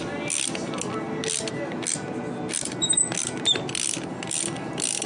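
Half-inch ratcheting wrench cranking an adjuster bolt down: a short run of pawl clicks on each back stroke, about two strokes a second.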